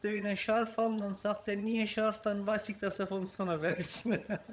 neustadt bei coburg - gewerbegebiet
Produktion: Deutschlandradio Kultur/Norddeutscher Rundfunk 2009